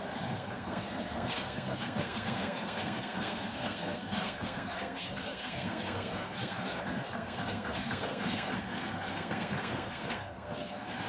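Steady hiss of kitchen background noise, with faint soft rustles from plastic-gloved hands shaping dough.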